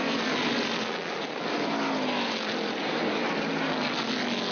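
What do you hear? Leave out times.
NASCAR stock cars racing past in a continuous stream, their V8 engines at high revs. Each car's pitch drops as it goes by, one after another.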